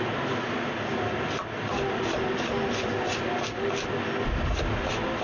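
Chinese cleaver slicing garlic cloves thinly on a wooden chopping board: quick, even knocks of the blade striking the board, about five a second.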